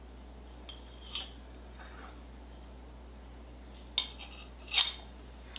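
A metal cake server clinking against ceramic plates in a few separate clinks, the loudest about four and a half seconds in. Near the end comes a soft scraping as the server cuts down through the cheesecake.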